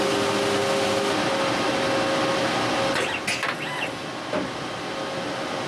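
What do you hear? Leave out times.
MPM stencil printer running.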